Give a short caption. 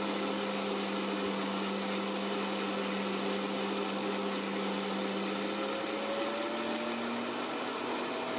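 A few knocks and clicks of handling.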